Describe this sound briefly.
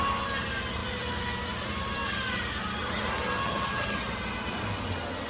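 Blade 200 SRX electric RC helicopter in flight: the whine of its motor and the hum of its spinning rotor blades.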